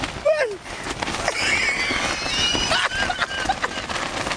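Strong wind buffeting a tent, its fabric flapping and rattling hard and continuously. A short voice sounds about half a second in, and high wavering whistles come through the middle.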